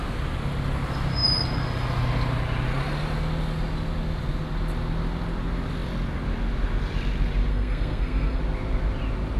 竹北水圳森林公園, Zhubei City - Traffic and birds sound
in the Park entrance, sound of the birds, Running sound, Traffic sound
Hsinchu County, Zhubei City, 復興三路二段82號, 7 May